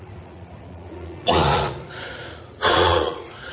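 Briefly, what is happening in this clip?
A man breathing hard while doing push-ups.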